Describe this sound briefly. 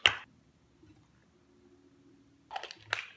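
Handling noise: irregular sharp plastic clicks and knocks.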